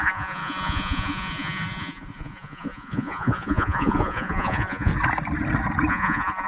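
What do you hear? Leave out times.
Scuba diver breathing underwater through an open-circuit regulator.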